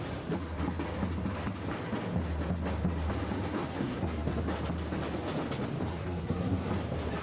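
School marching drum band playing on the march: snare drums and bass drums beating a dense, continuous cadence of rapid hits, heard from among the players, over a steady low rumble.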